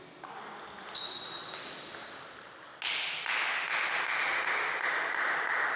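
Table tennis rally: the ball clicking off rackets and table, a few scattered hits at first, then about two to three a second. About three seconds in, a steady hiss comes in suddenly under the clicks.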